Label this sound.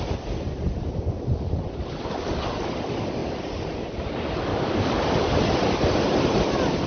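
waves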